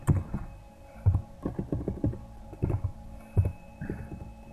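Computer keyboard keys tapped in irregular clicks while code is typed and edited.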